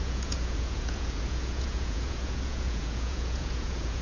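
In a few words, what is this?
mouse click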